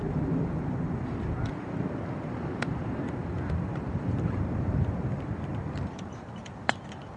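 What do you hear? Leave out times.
Golf clubs striking balls.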